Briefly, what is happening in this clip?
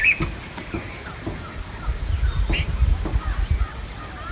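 Birds calling outdoors.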